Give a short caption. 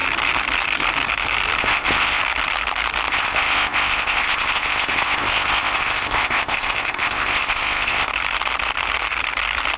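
Mountain bike clattering over a bumpy dirt trail, heard through a camera mounted on its handlebars: a steady rattle of the bike and mount with tyre noise on the dirt.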